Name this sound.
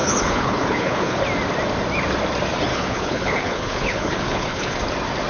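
birds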